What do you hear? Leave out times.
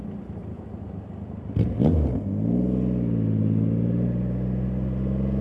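Triumph Rocket 3 GT's three-cylinder engine through a Vandemon titanium exhaust, under way on the road.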